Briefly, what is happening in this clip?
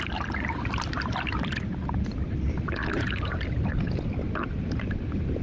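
Underwater action-camera sound in a river.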